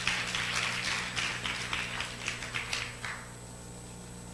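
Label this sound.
applause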